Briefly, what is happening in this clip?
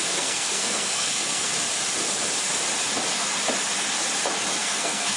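GWR King class steam locomotive No. 6023 King Edward II standing with a steady hiss of escaping steam.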